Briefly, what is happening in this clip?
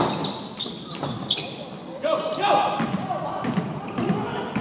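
Basketball game on a hardwood gym court: a ball bouncing and players' voices, echoing in the large hall.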